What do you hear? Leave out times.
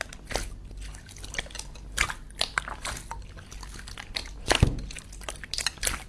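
Hands squishing and kneading pink foam-bead slime (floam) in a clear bowl, making a dense, irregular run of sticky clicks, pops and crackles.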